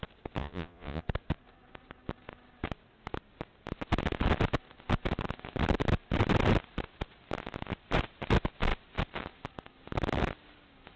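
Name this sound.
radio static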